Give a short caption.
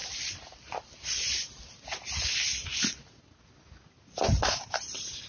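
Cat hissing in about five short bursts while playing rough, with a couple of soft thumps.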